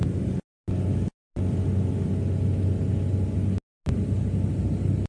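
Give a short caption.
Steady low engine and road rumble heard from inside a moving sleeper bus.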